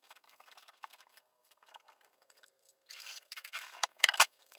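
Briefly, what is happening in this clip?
Scattered light clicks, taps and scrapes of hands working tape along a wooden edge strip.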